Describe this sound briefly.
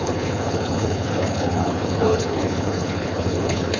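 Urad and moong dal batter fritters deep-frying in a kadhai of hot oil: a steady sizzle.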